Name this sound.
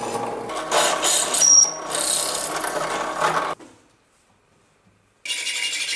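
band saw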